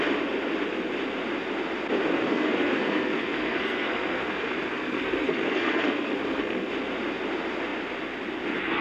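Hurricane wind blowing hard, a steady rushing roar that swells and eases every few seconds.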